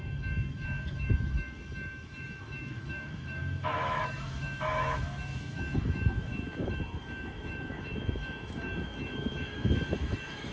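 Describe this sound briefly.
Grade-crossing warning bells ringing steadily while a light rail train approaches.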